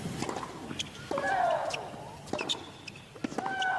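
Tennis ball struck back and forth by racket strings in a baseline rally, sharp hits about once a second. After every second hit a player lets out a long, high shriek.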